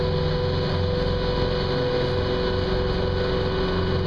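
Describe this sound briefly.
A boat's engine running steadily while cruising, a constant drone with a steady hum in it and no change in pace.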